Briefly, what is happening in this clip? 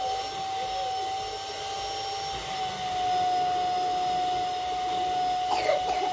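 Vacuum cleaner motor running steadily with a high, even whine.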